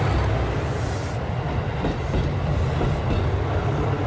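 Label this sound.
diesel train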